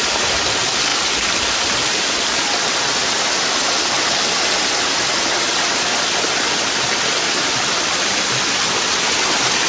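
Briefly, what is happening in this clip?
Steady rush and splash of water in a crowded concrete catfish tank: pipe inflow jets pouring in while a dense mass of hybrid magur catfish churns the surface.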